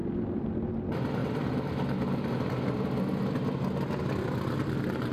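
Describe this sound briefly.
Land-speed streamliner's engine pulling away down the salt course, its note climbing slowly and steadily as it accelerates.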